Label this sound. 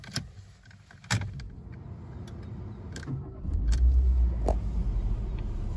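car engine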